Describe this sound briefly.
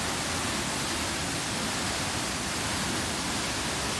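Sol Duc Falls: a loud, steady rush of falling water.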